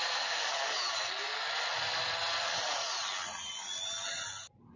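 Angle grinder fitted with a core bit, boring a hole into concrete: a loud, steady, high-pitched grinding that cuts off suddenly near the end.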